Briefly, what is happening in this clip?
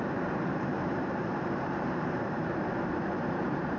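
Jet airliner cabin noise in flight: a loud, steady rush of air and engine noise with a low hum.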